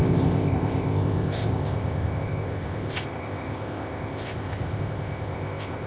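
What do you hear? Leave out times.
Steady low electrical machine hum from shop equipment, with a few faint ticks over it.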